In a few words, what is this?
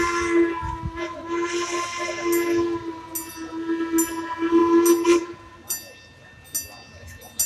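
steam locomotive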